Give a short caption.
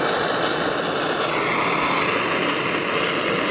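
Handheld propane torch burning with a steady rushing hiss.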